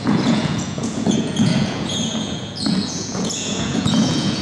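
Basketball game play on an indoor court: a ball bouncing on the floor while sneakers squeak repeatedly in short high chirps, all ringing in a large hall.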